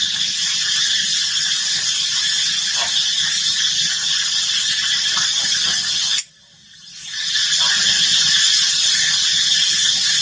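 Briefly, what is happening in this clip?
Steady outdoor insect chorus, a dense high buzz with no pauses.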